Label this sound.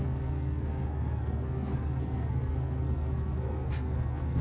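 rumble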